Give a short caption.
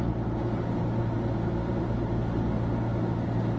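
JR Kyushu 415-series electric train running along the track, heard from the driver's cab: a steady rumble of motors and wheels on rail.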